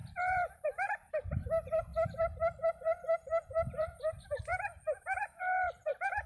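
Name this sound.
quail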